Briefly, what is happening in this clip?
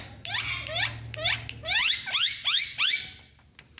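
Indian ringneck parakeets calling.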